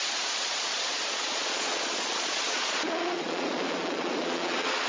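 Nuri (KSLV-II) rocket's first stage firing at liftoff, its four clustered 75-tonne-class engines giving a steady rushing noise with little deep bass. The noise changes abruptly about three seconds in, losing some of its hiss.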